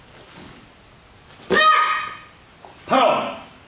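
Two short, loud kihap shouts from a young taekwondo competitor performing poomsae, about a second and a half apart.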